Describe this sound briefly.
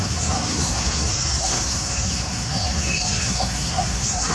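Outdoor ambience: a steady high-pitched hiss with faint, scattered short chirps over a low rumble.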